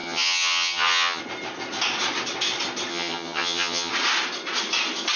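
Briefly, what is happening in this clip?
Metalworking workshop din: continuous rapid clanking and hammering of metal, with a machine running steadily underneath.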